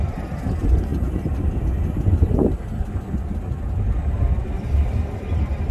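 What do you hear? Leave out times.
Vehicle moving slowly: a steady low engine and road rumble.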